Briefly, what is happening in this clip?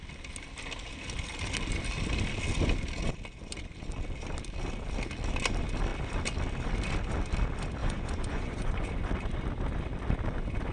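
Downhill mountain bike with a Marzocchi Shiver DC suspension fork being ridden fast over rough ground, heard close to the front wheel: a steady rumbling, rattling noise full of small sharp knocks.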